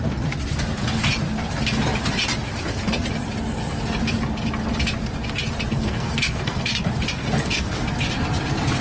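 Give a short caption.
Military vehicle's engine running under way, heard from inside the troop compartment, its note shifting a few times as it changes speed. Constant rattling and knocking of the vehicle body and gear over the rough road.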